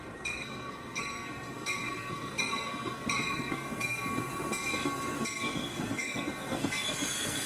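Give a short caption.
Metra bilevel commuter train braking into a station.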